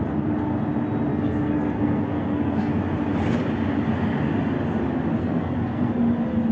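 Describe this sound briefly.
Interior of a LiAZ 6213.65 articulated city bus driving at highway speed: a steady drone of engine and drivetrain over tyre and road noise. Several humming tones hold steady.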